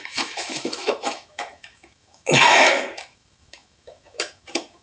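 Hard plastic blister packaging crackling and clicking as it is worked open by hand: a flurry of crackles in the first second and a half, a longer, louder rustle about two and a half seconds in, then a few separate clicks.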